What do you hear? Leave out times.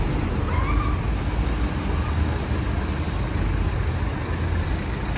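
City street ambience: a steady hum of road traffic from cars on the street alongside.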